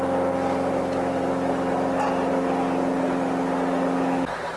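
Steady engine hum at several fixed low pitches, like an engine idling, cutting off suddenly about four and a half seconds in.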